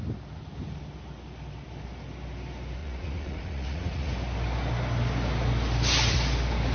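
A heavy road vehicle's engine rumbling, growing steadily louder as it draws near, with a short loud hiss of air about five and a half seconds in.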